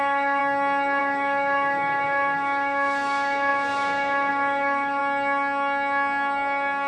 Miðbær, Reykjavik, Iceland - Tuning of church organ
Accidental microtonal composition